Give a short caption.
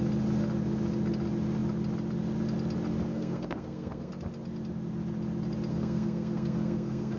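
Towing motorboat's engine running steadily under load.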